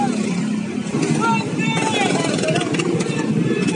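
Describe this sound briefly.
Many motorcycles and scooters riding slowly past in a procession, their engines running together, with voices shouting over the traffic noise.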